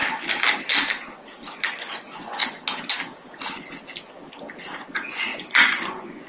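Table knife sawing through a ribeye steak, with a string of scrapes and clicks of the knife and fork against the plate. A short ringing tone right at the start, as the plate is struck, and another sharp click about five and a half seconds in.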